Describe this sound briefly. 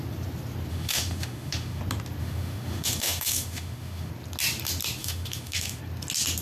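Crab shells cracking as they are broken open by hand.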